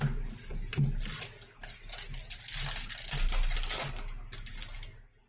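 Trading cards handled and flipped through by hand: a run of light clicks and slides as the cards tap and rub against each other, with a louder papery rustle about two and a half to three and a half seconds in.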